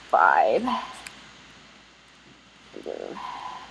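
Mostly speech: a drawn-out spoken sound about half a second in and the word "blue" near the end. In the quiet between, a few faint clicks from computer keys being typed.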